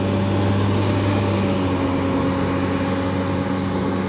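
A vehicle engine running steadily with a low, even hum, its pitch stepping slightly lower near the end.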